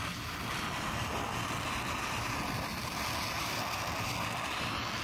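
Handheld torch flame hissing steadily.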